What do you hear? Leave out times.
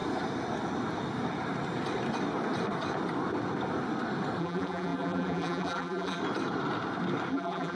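15-inch-gauge miniature railway coaches rolling past, with sharp wheel clicks over the rail joints and pointwork.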